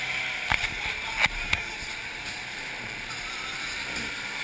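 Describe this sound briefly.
Pickup truck engine running steadily as the truck crawls along a muddy rut.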